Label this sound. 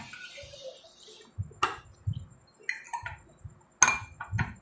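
cutlery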